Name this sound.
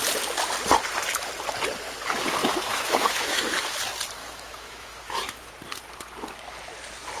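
stream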